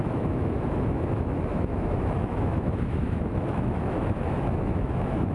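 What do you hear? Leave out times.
Single-cylinder dirt bike engine running steadily at road cruising speed, heard from a helmet camera and heavily mixed with wind buffeting on the microphone.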